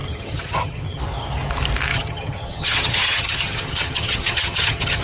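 Soft rustling as a gloved hand works shredded cheese into ground meat, then, about three seconds in, a run of sharp crackles and crunches as a knife cuts into the crusty bark of a smoked roast on aluminium foil. A bird chirps faintly twice just before the crackling starts.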